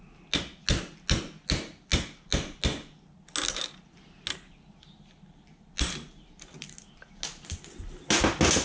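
Steel ball-peen hammer tapping a socket to drive an idle stepper motor's rotor shaft out of its ball bearing held in a bearing separator: a quick run of seven sharp metallic blows about half a second in, then a few spaced single taps. A louder clatter of metal parts near the end.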